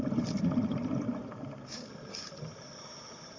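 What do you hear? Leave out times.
Scuba diver breathing underwater through a regulator.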